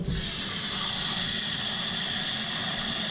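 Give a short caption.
A few faint knocks.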